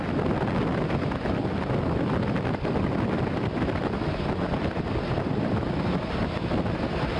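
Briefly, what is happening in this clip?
Wind buffeting the microphone over the steady rush of road noise from moving traffic.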